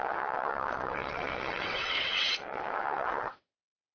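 An audio sample time-stretched in Ableton Live's Texture warp mode: a grainy wash of noise with no clear pitch. A brighter hiss joins it for about a second and a half midway, and the whole sound cuts off suddenly near the end.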